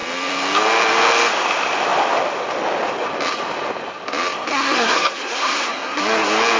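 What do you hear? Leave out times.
Dirt bike engine pulling hard along a dirt trail, its pitch climbing again and again as the rider accelerates and shifts, under a heavy rush of wind on the camera, with scattered knocks from the bike bouncing over the rough track.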